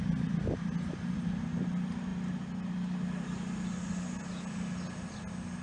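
Diesel engines of a CrossCountry Voyager train running as it approaches, a steady low drone that fades a little, with a couple of faint knocks early on.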